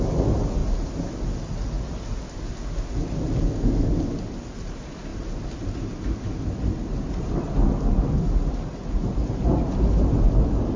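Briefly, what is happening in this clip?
Thunderstorm.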